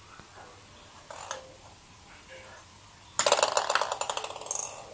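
A ping pong ball knocked by a cat's paw, clattering on a hard floor in a quick run of clicks about three seconds in that trails off over a second or two. A soft single tap comes a couple of seconds earlier.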